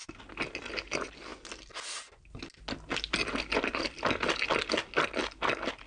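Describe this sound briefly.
Close-miked eating sounds of a person with Jjapaghetti black bean noodles.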